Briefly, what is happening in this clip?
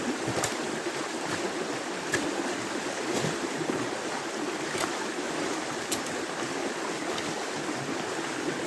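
River running steadily: a constant rush of flowing water, with occasional faint clicks over it.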